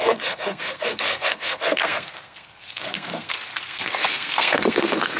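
Dead branches being handled and worked: repeated quick rasping, rubbing strokes of wood on wood among dry leaves and twigs. The strokes come in two runs with a short pause about two and a half seconds in.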